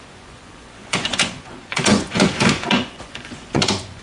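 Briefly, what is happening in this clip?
Scattered light clicks and knocks.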